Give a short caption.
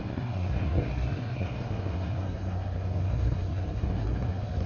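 Sleeper coaches' diesel engines idling, a steady low drone.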